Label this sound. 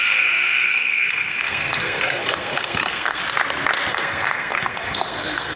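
scoreboard buzzer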